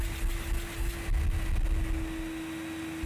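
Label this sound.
vacuum cleaner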